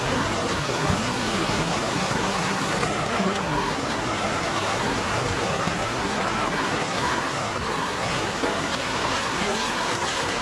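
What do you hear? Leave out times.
A mountain stream's water rushing steadily.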